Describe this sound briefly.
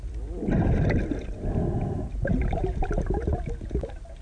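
Water gurgling and sloshing in repeated surges, heard from a camera underwater, with two brief dropouts where the sound cuts out for an instant.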